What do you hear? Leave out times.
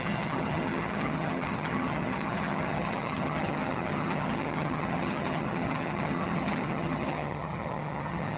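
Argo Wilis passenger train hauled by a CC 201 diesel-electric locomotive passing at speed.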